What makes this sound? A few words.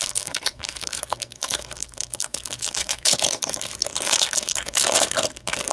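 card pack wrapper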